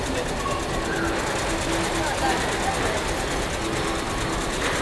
St Vincent de Paul, Paris, France - Late trains
Announcement of late trains, because of complicate weather conditions. You can hear the enormous schedule panel, which sadly had been destroyed and replaced with anonymous and disgracious small TV.
5 January 2015, ~10:00